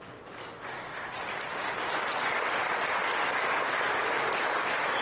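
Audience applauding, swelling over the first two seconds and then holding steady.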